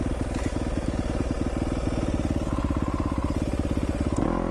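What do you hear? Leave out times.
Yamaha YZ250F dirt bike's 250 cc four-stroke single-cylinder engine running under a rider.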